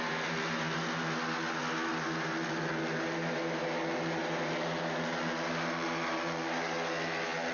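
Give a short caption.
A pack of midget race cars lapping a dirt oval: several engines run together at steady high revs, their pitches rising and falling as cars pass and work through the turns.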